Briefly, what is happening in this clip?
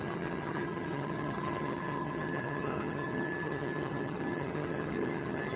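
Steady running noise of an electric passenger train heard from inside the carriage, with a faint high whine from the drive under the steady noise.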